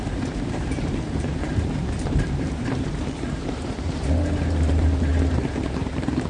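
Steady rain falling, with individual drops ticking on nearby surfaces. A brief low hum comes in a little past four seconds and lasts just over a second.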